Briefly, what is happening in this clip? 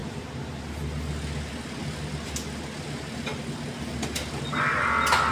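Electric warehouse forklift running under a steady low hum, with a few sharp clicks.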